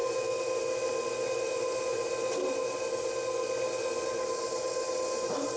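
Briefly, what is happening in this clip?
Electric stand mixer motor running, mixing bread dough with a steady whine.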